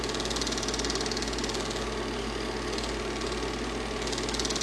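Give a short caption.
Super 8 film projector running: a steady mechanical whir and hum.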